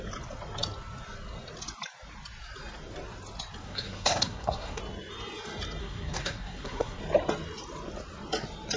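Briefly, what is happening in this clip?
Close-miked eating sounds: wet chewing and many sharp lip-smacking clicks as rice and fish curry are eaten by hand, over a low steady hum.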